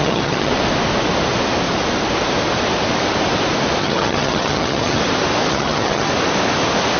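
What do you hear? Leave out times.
Steady rushing outdoor ambience with no distinct events.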